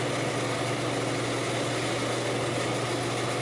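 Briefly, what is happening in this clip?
Walk-in cooler evaporator fan running: a steady whoosh of moving air over a constant low motor hum.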